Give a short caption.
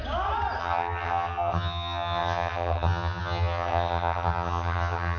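Volleyball players calling and shouting to each other, their voices echoing in a large sports hall, with sharp slaps of hands on the ball and the ball striking the floor now and then, over a steady low hum.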